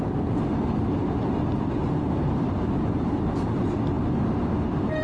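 Shinbundang Line driverless metro train running through a tunnel, heard from inside the front car: a steady, heavy rumble of wheels on rail. A few tones come in near the end.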